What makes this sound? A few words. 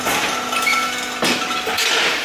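brick machine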